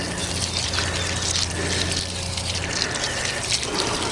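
Water pouring steadily from a plastic watering can onto the soil of a planting hole, soaking in.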